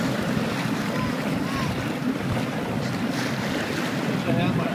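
Steady wind buffeting the microphone and water washing along the hull of a small boat under way on choppy sea.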